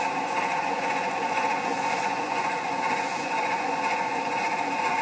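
Rebuilt spring motor of an Opera cylinder phonograph running steadily on the bench, its gears and spinning governor making an even mechanical whir with a few steady tones.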